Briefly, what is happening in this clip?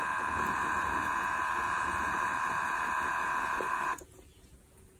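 Electric Eel Wheel Nano 2.0 electric spinning wheel's motor and flyer running fast while spinning yarn: a steady, noisy whine of several high tones.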